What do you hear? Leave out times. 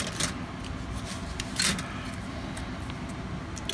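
Scattered sharp clicks and taps of plastic and metal laptop parts being handled during reassembly.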